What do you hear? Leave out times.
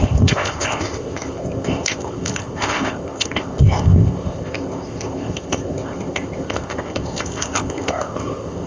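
Close-miked wet chewing of a mouthful of rice and fish curry.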